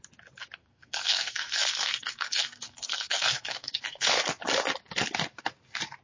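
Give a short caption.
Trading cards handled one by one.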